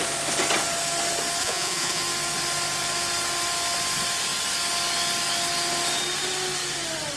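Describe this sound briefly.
Arc welding on steel square tubing: the arc crackles in several short runs.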